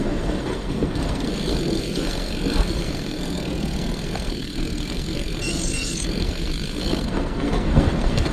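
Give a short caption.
Cannondale Topstone gravel bike rolling along a dirt forest trail: steady tyre noise over dirt and leaves with small knocks and rattles over bumps, and wind rumbling on the action-camera microphone.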